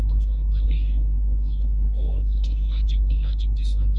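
Loud, steady electrical mains hum at about 50 Hz, with a ladder of even overtones above it. It is the kind of hum a microphone or sound card picks up from a ground loop or a nearby mains supply.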